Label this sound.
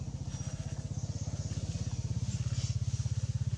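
engine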